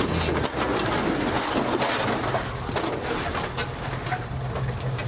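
Toyota Hilux pickup's engine running steadily under load as it crawls up a steep sandstone slot, with irregular crunches and scrapes of the tyres on the rock.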